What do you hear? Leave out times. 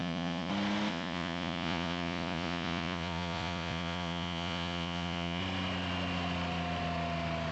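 Yamaha Tracer 9 GT's 890 cc inline-three engine running under way.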